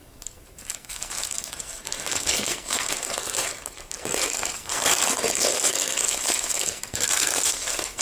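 Parchment paper crinkling and rustling as hands fold it around a stuffed pita wrap. It starts softly about half a second in and grows louder about halfway through.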